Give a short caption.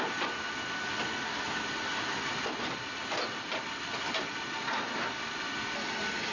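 Sawmill machinery running, a steady mechanical hiss and whir of saws and feed conveyors working a timber cant.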